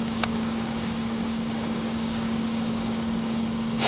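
Brazing torch flame hissing steadily against a copper tube, held in one spot so the tube overheats toward burning through. A faint click about half a second in and a short, louder rush of hiss near the end.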